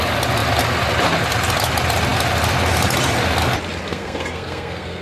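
A tractor's diesel engine runs steadily close by. Nearly four seconds in, an abrupt cut leaves a quieter, steady engine idle from a staged pulling truck.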